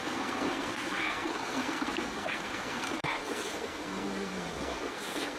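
Shallow rocky stream flowing, a steady rush of running water. A short low murmured voice sound comes about four seconds in.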